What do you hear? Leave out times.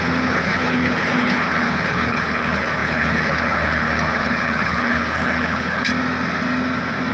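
Tractor's diesel engine running steadily under load as it pulls a stubble shaver cutting sugarcane stubble at ground level, with the implement's steady whir mixed in.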